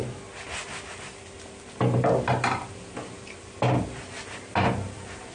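Several sharp knocks and clatters of hard objects in a kitchen: a quick cluster about one and a half seconds in, then two single loud knocks about a second apart.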